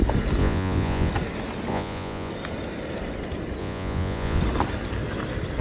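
Mountain bike descending a dirt-and-gravel trail: wind rumbling on the action camera's microphone and knobby tyres rolling over loose ground, with scattered clicks and rattles from the bike.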